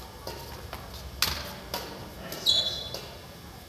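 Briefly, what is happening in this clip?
Badminton racket striking a shuttlecock: a few sharp, separate knocks, ringing briefly in the gym hall. A short shoe squeak on the wooden court floor comes just before the last knock.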